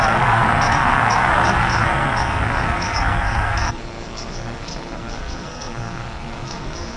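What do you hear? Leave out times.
Insects chirping in short, rapidly repeated pulses over a steady background hiss picked up by a trail camera.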